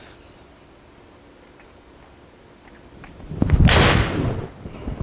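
A Mizuno MP-20 HMB 4-iron struck against a golf ball: a short swish of the downswing rising into one sharp, loud crack of contact about three and a half seconds in, with a brief trailing rattle as the ball meets the simulator screen.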